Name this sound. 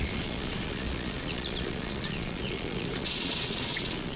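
songbird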